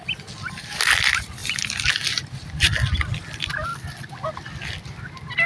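Grey francolins calling with short, scattered chirps and clucks, with a louder harsh, noisy burst about a second in.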